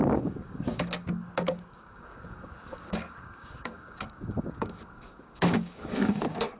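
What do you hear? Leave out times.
The wooden cover and case of an antique hand-crank Singer sewing machine being handled and lifted off.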